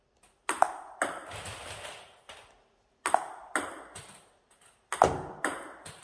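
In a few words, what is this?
table tennis ball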